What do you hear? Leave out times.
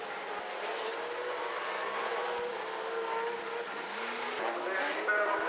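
Several rallycross buggy engines racing together, their overlapping notes revving up and down through a corner.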